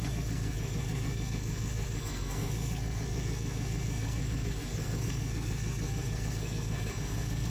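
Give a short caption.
Off-road buggy's engine idling steadily, running the hydraulic power-steering pump that drives the rear-steer rams while they are cycled.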